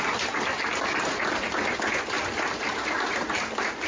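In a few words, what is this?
applause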